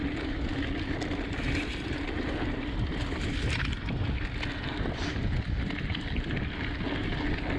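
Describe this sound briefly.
Wind rushing over the microphone of a mountain bike's on-board camera, mixed with knobby tyres rumbling and rattling over a dirt forest trail at speed. A few sharp knocks come from bumps early on.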